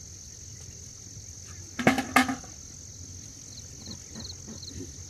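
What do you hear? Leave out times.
Steady chirring of insects, with scattered knocks and scrapes of a small hand hoe working dry soil.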